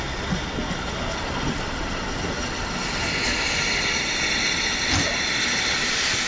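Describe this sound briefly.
LMS Ivatt Class 4MT steam locomotive 43106 standing with steam hissing out loudly around its cylinders, over a low rumble.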